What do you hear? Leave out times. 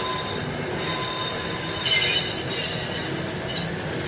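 Steel wheels of a diesel-hauled passenger train squealing against the rails as the coaches roll past. The high squeal comes in several long stretches, one after another, over the train's steady rumble.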